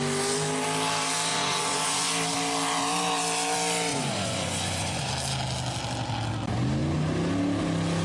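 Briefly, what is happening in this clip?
Mud bog vehicles' engines running at full throttle through the pit.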